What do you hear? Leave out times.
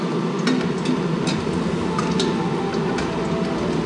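Tempura-battered garfish deep-frying in hot oil, with scattered crackles and pops over a steady low hum.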